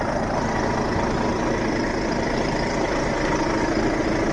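Volvo FH semi-truck's diesel engine idling steadily.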